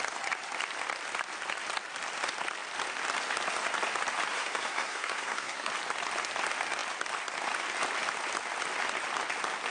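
Large audience applauding: dense, steady clapping with no pause.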